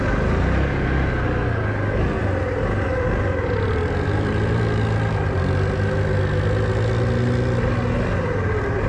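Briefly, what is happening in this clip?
All-terrain vehicle engine running steadily under load while being ridden, its pitch rising and falling as the throttle is worked.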